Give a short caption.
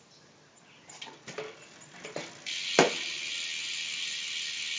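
Novatec rear freehub on a carbon clincher road wheel ticking as the spinning wheel coasts, the pawl clicks coming so fast that they run together into a high, steady buzz.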